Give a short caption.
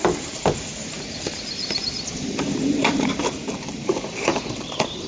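Clear acrylic panels being handled and fitted into slots: scattered light plastic clicks and taps.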